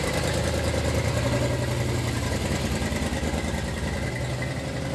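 Classic Ford Mustang fastback in Shelby GT350 livery rolling slowly past, its engine running steadily at low revs with a low-pitched exhaust note.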